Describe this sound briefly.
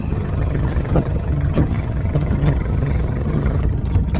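Toyota Prado's engine idling with a steady low hum while someone climbs into the driver's seat.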